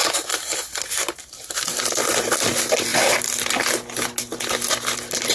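White plastic poly mailer bag crinkling and tearing as it is handled and pulled open, in irregular crackles with a short pause about a second in.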